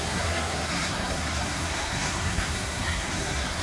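Steady low background rumble with no distinct sound events.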